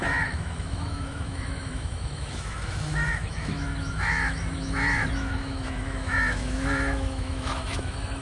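Crows cawing: about six short, harsh caws spread unevenly, two close together near the middle and two more a little later.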